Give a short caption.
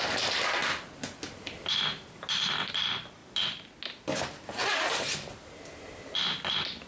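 Wooden balls rolling down a wooden marble-run track and clacking into one another as they queue in the chute.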